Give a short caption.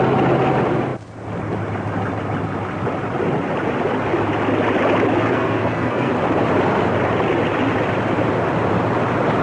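ZIL-49061 amphibious 6x6's ZIL-130 V8 engine running with a steady drone under the rush and splash of water churned by its tyres and hull.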